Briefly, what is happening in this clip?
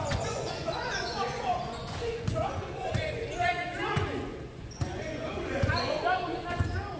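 Basketball bouncing on a hardwood gym floor, with irregular dribbles and thuds echoing in a large hall.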